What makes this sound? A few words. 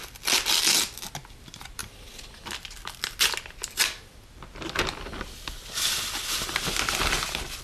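paper packet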